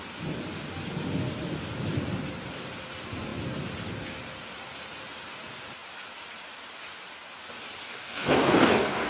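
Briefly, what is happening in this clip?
Steady rain hiss with thunder.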